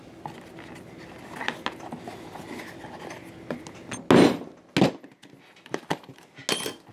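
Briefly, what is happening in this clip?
Handling of a leather holster and small brass cartridges on a cutting mat.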